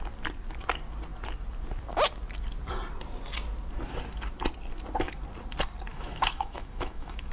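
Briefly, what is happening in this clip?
Close-miked chewing of Oreo-dusted glutinous rice balls (tangyuan), with many sharp mouth clicks and smacks. A low steady hum runs underneath.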